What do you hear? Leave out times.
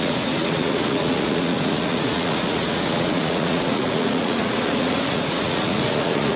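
Steady, unbroken roaring of a diesel fuel fire fed by pressurized diesel spraying from the piping, mixed with the rushing of a fire hose stream being worked against it.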